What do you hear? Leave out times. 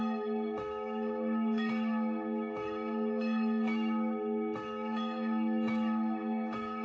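Two swinging church bells rung together in full peal, heard up close in the belfry: the 700 kg St. Barbara bell cast in 1614 by the Schrötter founders, tuned to a1, and the smaller 2016 St. František bell tuned to e2. Their clapper strokes overlap in a continuous stream over a steady deep hum.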